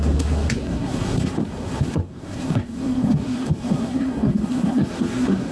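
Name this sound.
footsteps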